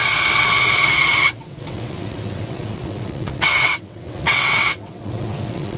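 Electric tufting gun running in stop-start bursts: one of about a second and a half, then two short ones about two seconds later. Each burst is a steady high whine over a rapid buzz, with a low hum in the gaps.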